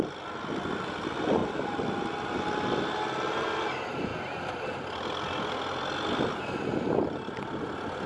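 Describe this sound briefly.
Diesel engines of a Kubota M6040SU tractor and a Kubota DC70 combine harvester running hard under load while pushing through deep mud, the engine note shifting as the throttle is worked, with an intermittent high beeping.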